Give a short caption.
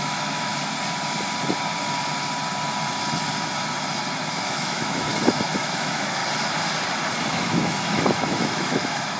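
John Deere W650 combine harvester working in barley: a steady engine drone with a thin, steady high whine from the running machinery, and a few brief thumps.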